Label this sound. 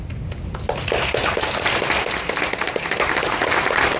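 applause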